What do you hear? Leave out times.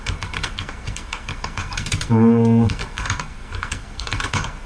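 Typing on a computer keyboard: a run of irregular keystrokes.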